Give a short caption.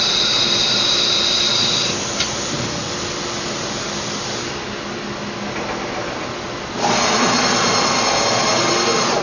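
Hwacheon D2-5AX machining centre's automatic work changer in its cycle.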